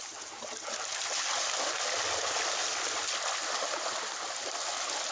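Several dogs wading and playing in a shallow pond, their legs churning the water: a steady mix of splashing and sloshing with many small quick splashes.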